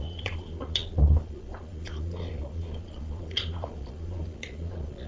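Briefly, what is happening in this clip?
Close-miked chewing of a mouthful of rice and fish curry eaten by hand, with many small wet mouth clicks and lip smacks throughout.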